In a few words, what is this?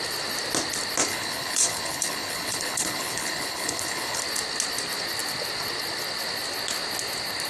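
cricket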